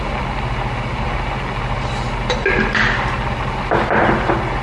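A few sharp clinks and knocks, a glass jar and a small cup set down and handled on a hard countertop: two about two and a half seconds in and three more a second later, over a steady low hum.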